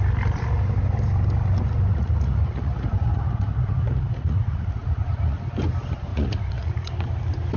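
Ford truck's front door: the outside handle is pulled with a couple of light clicks, then the latch releases with a sharp click about seven and a half seconds in as the door opens. A steady low rumble runs underneath.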